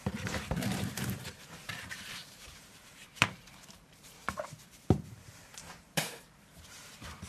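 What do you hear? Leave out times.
Grit and dust being brushed and scraped across a workbench and into a cardboard tray. Scattered light taps and scrapes come first.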